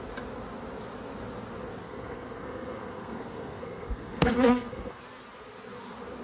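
Honey bees humming steadily from an opened hive, with a knock and a brief louder buzz about four seconds in.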